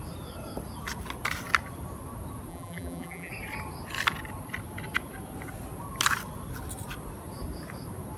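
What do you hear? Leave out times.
Outdoor ambience of a steady high insect drone with faint bird chirps now and then, and a few scattered clicks and taps of plastic toy tractor parts being handled.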